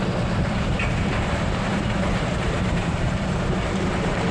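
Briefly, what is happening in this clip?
Ford F-150 pickup driving slowly along a muddy dirt track: a steady low rumble of engine and tyres, with wind buffeting the outside-mounted camera microphone.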